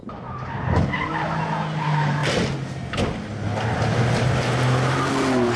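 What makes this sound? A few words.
rally car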